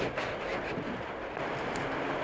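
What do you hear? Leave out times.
A knife and cleaver chopping a large raw fish into steaks on a wooden cutting board, with a few sharp chops as the blade goes through the backbone into the board.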